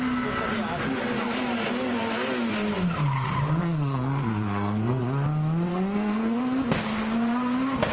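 Renault Clio rally car's engine at high revs, then falling in pitch with wavering revs as it slows and shifts down for a tight bend, then climbing steadily as it accelerates away. A single sharp crack comes about seven seconds in.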